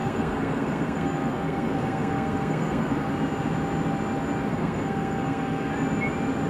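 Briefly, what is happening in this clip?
Steady flight-deck noise of a Douglas DC-8-73 descending on approach: its CFM56 turbofans and the rush of air past the cockpit make a constant low din, with a thin steady whine running through it.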